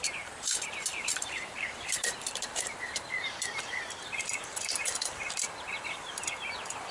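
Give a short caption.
Sharp metallic clicks and clinks from a hand tube bender and steel brake hard line being handled and worked.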